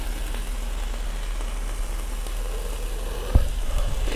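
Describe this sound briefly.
Slices of beef sizzling steadily on a ridged grill pan over a mini brazier.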